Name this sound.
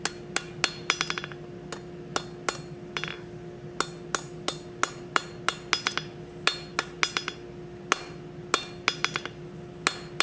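hammer on anvil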